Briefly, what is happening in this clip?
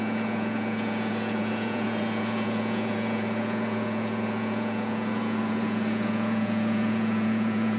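Engine of asphalt paving equipment running steadily: a constant, even drone with a low hum that doesn't change pitch.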